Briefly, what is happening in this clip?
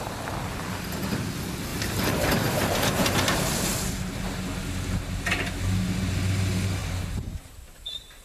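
A 1986 Chevy C20 pickup's engine running steadily.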